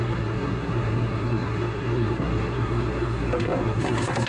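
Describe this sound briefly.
Steady low mechanical hum.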